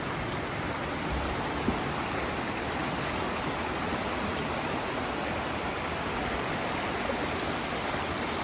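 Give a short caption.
Water of a rocky mountain stream below a waterfall, rushing and splashing steadily over stones.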